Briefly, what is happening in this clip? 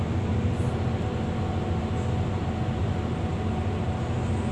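Hydraulic excavator's diesel engine running steadily, heard from inside the cab: an even drone with a few held tones that does not change.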